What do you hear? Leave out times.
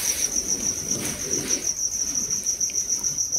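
A cricket chirping in a steady, high, pulsing trill.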